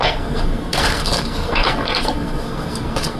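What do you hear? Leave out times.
A deck of tarot cards being shuffled by hand: an irregular patter of quick, soft card clicks and flicks.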